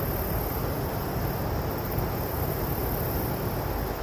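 Steady outdoor background noise: a low rumble with a faint high, even hiss above it.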